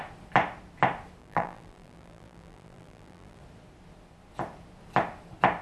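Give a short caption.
Knife chopping vegetables on a cutting board.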